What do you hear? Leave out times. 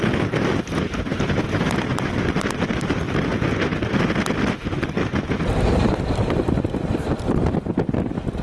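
Strong gusty wind buffeting the microphone, with irregular crackling thumps.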